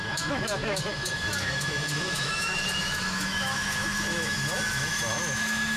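Pratt & Whitney turboprop engine being started: a steady ticking about three times a second, a whine rising slowly in pitch, and a low hum that comes in about halfway through and holds as the engine spools up.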